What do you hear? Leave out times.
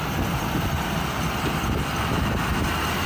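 Inside the cab of a Ford F-350 truck camper driving on a gravel road: steady low road rumble and tyre noise with air rushing past the open side window.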